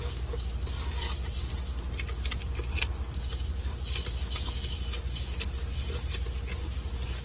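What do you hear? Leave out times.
Fine white glitter being sprinkled over a tumbler: a faint, scattered patter of tiny ticks over a steady low hum.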